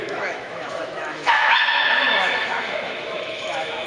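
A dog gives a loud, high-pitched yelp about one and a half seconds in, held for about a second, over people talking in the hall.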